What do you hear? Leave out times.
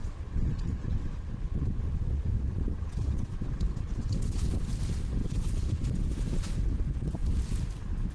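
A loud, steady low rumble with intermittent rustling, as garments and their plastic packaging are handled close to the microphone.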